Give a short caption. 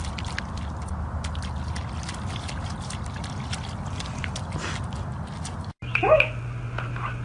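A puppy's paws splashing and squelching through mud and shallow puddle water, a dense run of small wet splashes.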